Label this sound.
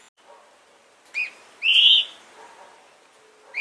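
potoo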